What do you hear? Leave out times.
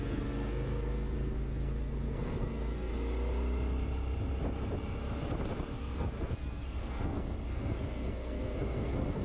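Suzuki V-Strom 650 XT's V-twin engine running under load as the motorcycle pulls uphill, its pitch rising and falling with throttle and gear changes, over steady wind noise on the microphone.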